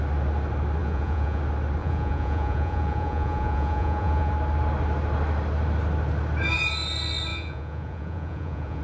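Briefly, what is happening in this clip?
KiHa 110 diesel railcar running along the line.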